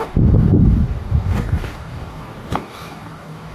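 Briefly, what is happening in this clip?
Kitchen knife slicing fresh red chillies on a plastic cutting board.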